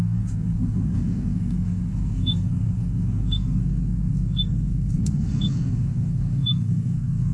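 Yamaha XMAX 300's single-cylinder engine idling steadily with the scooter stopped. From about two seconds in, a short high beep repeats about once a second.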